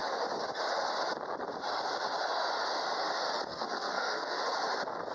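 Container freight train rolling past at close range: a steady rumble and rattle of wheels on rails, dipping briefly a few times.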